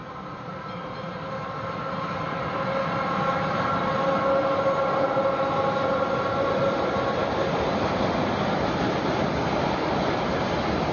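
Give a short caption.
A freight train of pipe-loaded flat wagons, hauled by two class 230 electric locomotives, approaching and passing.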